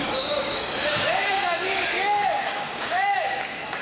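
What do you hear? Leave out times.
Basketball being played in an echoing hall: sneakers squeak on the court again and again in short, arching chirps, with the ball bouncing and voices calling out.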